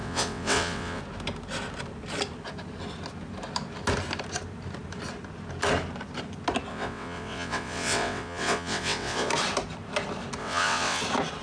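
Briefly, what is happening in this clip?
Hands handling and opening a cardboard retail box and its clear plastic packaging tray: a string of sharp taps and clicks from card and plastic.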